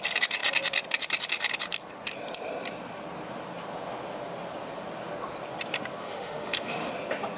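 Utility-knife blade scraping the coating off a small green power resistor in rapid short strokes, about ten a second, that stop about one and a half seconds in. A few light clicks follow as the part is handled.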